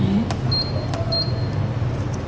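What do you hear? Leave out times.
About four short, high beeps from a clinical chemistry analyzer's keypad as its down-arrow key is pressed to scroll through a menu, over a steady low hum.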